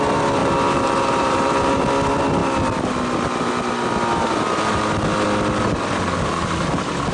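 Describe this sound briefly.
A small motorboat's engine running steadily under way, with wind and water noise.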